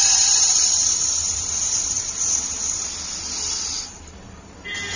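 Dry split moong dal grains poured into a nonstick pan: a steady rushing hiss of grains landing, thinning out and stopping about four seconds in.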